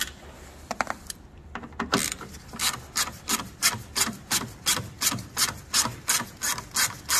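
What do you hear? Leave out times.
Ratchet screwdriver with a T25 Torx bit clicking as it undoes the screws holding a car door catch.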